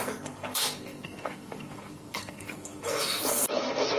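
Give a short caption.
Thick udon noodles slurped in several long, noisy pulls, with wet mouth sounds and a couple of sharp clicks between the slurps.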